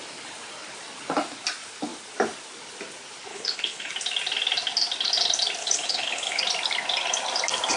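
A few light knocks as the bottle and straw are set in place, then, from about three and a half seconds in, water dripping and trickling through a homemade bottle-and-straw aquarium aerator as it starts to run, slowly growing louder.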